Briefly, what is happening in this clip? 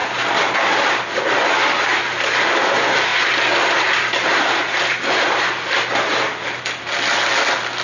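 Gloved hand working a wet Portland-cement mix in a plastic bucket.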